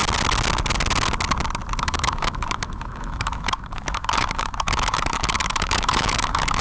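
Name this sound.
vehicle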